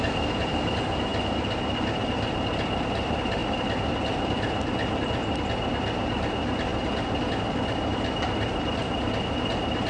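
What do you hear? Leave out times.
Class 24 diesel locomotive idling at a standstill, its Sulzer six-cylinder engine running evenly, with a steady high whine throughout.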